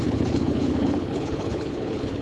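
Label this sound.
motorcycle engine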